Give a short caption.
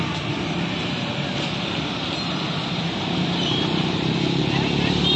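Motorbike and car traffic passing on a town street.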